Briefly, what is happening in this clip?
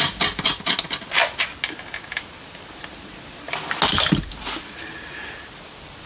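A quick run of about a dozen small sharp clicks of metal and plastic as battery connectors are worked out of an old plastic calculator battery compartment.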